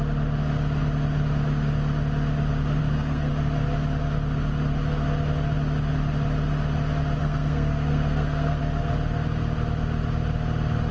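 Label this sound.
aircraft engine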